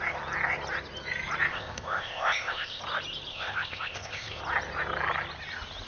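Frogs croaking in a pond chorus: a continuous run of short, rasping calls, about two or three a second.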